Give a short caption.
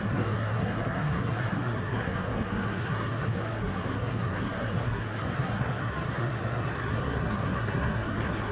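A motor vehicle running steadily, with engine and road noise.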